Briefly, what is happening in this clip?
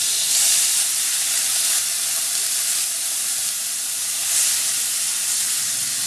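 Water poured into a hot kadai of oil-sautéed vegetables, hissing steadily as it turns to steam on the hot metal.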